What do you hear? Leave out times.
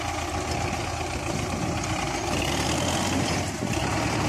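Belarus MTZ-50 tractor's four-cylinder diesel engine running while it works its front loader, the engine note rising and falling in loudness.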